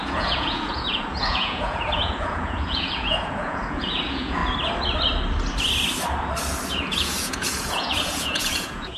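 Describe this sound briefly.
Small birds chirping over and over in the background.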